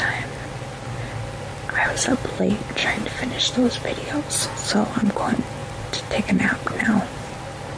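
A woman whispering a few short phrases, faint and close to the microphone.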